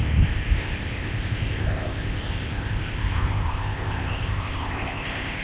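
Truck engine running and road noise while driving slowly through traffic, heard from inside the cab as a steady low rumble.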